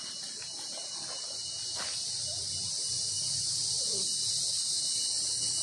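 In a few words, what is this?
insects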